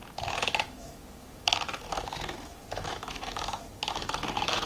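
Typing on a computer keyboard, faint, in short bursts of keystrokes with brief pauses between them.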